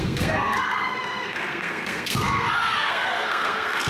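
Kendo fencers' kiai: two long, drawn-out shouts that slide in pitch, one starting about half a second in and another just past the middle. Sharp thuds come at the start and again about two seconds in.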